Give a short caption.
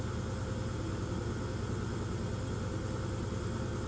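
Steady mechanical hum of the shaking rig vibrating a plastic tub of sand, running without a break.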